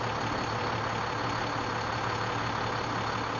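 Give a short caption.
An engine running steadily at an even speed, with a thin, steady high whine above it.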